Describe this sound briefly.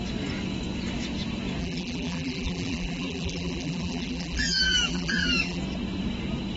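Rose-ringed parakeets calling: three pairs of short, downward-slurred calls.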